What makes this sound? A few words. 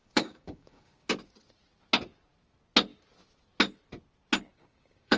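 knocking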